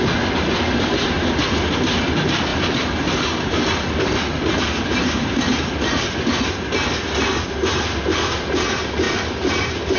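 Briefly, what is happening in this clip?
Gondola wagons of a freight train rolling past, with a steady rumble and a regular clickety-clack as the wheelsets strike the rail joints.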